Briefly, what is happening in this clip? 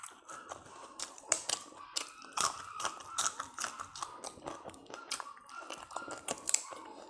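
Close-up eating sounds: chewing, lip smacks and crunchy bites as rice and pickle are eaten by hand with raw spring onion.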